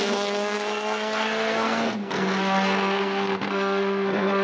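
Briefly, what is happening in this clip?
Race car engine running hard at high, nearly steady revs.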